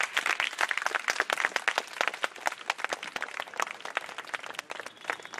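A small crowd clapping in applause, dense at first and thinning out near the end.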